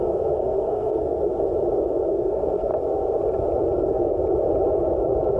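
Steady rushing of wind and tyre noise from a road bike in motion, picked up by a handlebar-mounted action camera, growing slightly louder as the bike speeds up. Two short clicks, one about two and a half seconds in and one near the end.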